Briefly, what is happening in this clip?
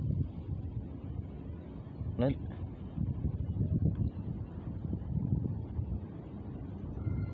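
Wind buffeting the microphone.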